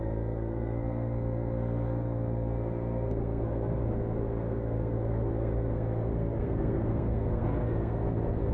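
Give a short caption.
Scooter engine running while riding, with road noise.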